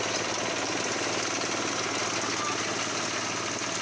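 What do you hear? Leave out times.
Zaaga Inotech rice combine harvester running steadily, its engine holding an even, unbroken drone with a low hum.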